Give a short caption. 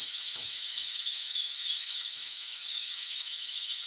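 Salted fish (jambal roti) pieces frying in hot oil in a wok: a loud, steady sizzle, with a metal ladle clinking against the pan a few times.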